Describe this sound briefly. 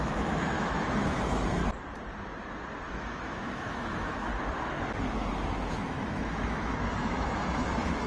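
City street traffic noise: a steady rumble and hiss of passing cars.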